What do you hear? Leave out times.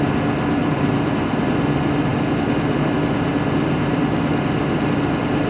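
Scania P420LB sludge vacuum truck running steadily while parked, a constant engine hum that does not change over the whole stretch.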